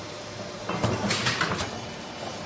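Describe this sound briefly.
Gear-driven pneumatic wire-forming machine running through its buckle-forming cycles.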